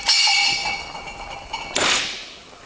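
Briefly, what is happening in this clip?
Hand crimp tool being worked by its long lever handle, pressing a press-fitting sleeve down onto multilayer composite air tubing.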